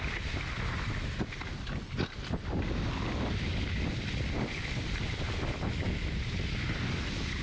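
Wind buffeting an action camera's microphone during a fast ski-bike descent, over the steady hiss and scrape of skis running on packed snow. A few short knocks come in the first three seconds.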